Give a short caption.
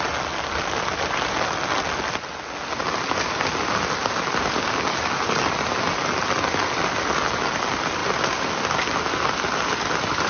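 Rain falling steadily, a dense even hiss of drops.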